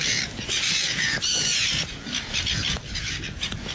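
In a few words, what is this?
bird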